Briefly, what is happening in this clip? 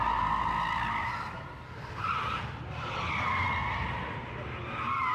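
Tyres of a Hyundai Kona EV squealing on a polished concrete floor as the car corners hard.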